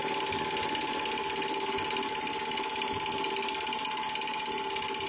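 Old home-movie film projector running, its film-advance mechanism making a rapid, even clatter over a steady motor hum.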